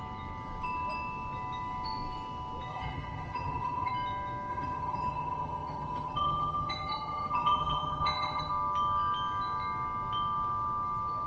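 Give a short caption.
Wind chimes ringing in the wind.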